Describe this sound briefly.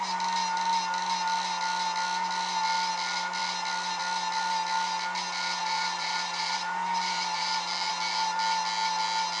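Homemade high-power inverter running under a lamp load: a steady high-pitched electrical whine that wavers slightly in pitch now and then, over the whir of its high-speed cooling fan.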